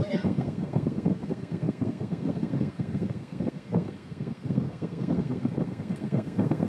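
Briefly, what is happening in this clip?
Gusty wind noise buffeting the microphone.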